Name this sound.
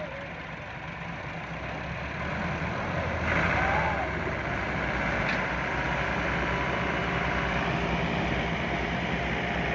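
tractor engine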